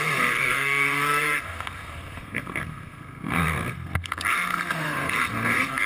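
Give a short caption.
Dirt bike engine revving hard, heard close from a helmet camera. The pitch climbs and drops again and again as the rider opens and closes the throttle.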